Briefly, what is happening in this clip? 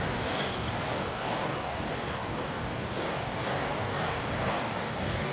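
Autorack freight cars rolling past at close range: a steady rushing noise of steel wheels on the rails.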